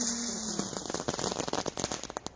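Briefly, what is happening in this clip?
A 'rose' firecracker (розочка) goes off.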